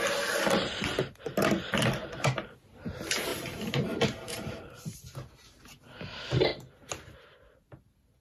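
Irregular clicks, taps and rubbing from markers and other objects being handled on a desk close to the microphone, fading out near the end.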